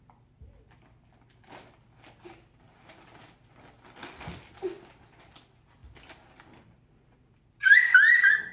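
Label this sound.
child laughter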